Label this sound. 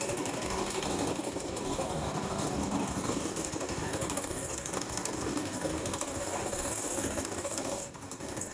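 go-kart engine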